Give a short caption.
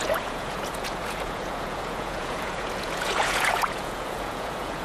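Lakeside water ambience: small waves lapping at the shore over a steady wash of water.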